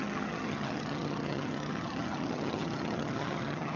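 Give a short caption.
Engines of several V8 enduro race cars running together at speed: a steady, loud drone of overlapping engine notes that waver up and down in pitch.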